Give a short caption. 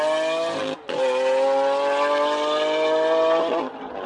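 Lamborghini Aventador's V12 accelerating hard away, its note climbing steadily through the gears.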